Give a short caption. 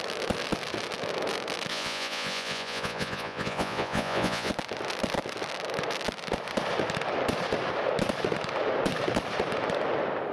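Weco Power Tec PRO 300.1 compound firework cake firing: tubes launching shots and cracking bursts in rapid, overlapping succession, with no pause.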